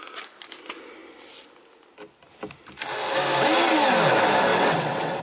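Cordless drill/driver driving a screw in, after a few light clicks: the motor whirs loudly for about two and a half seconds, its pitch rising and then dropping as the screw pulls tight, and it stops abruptly.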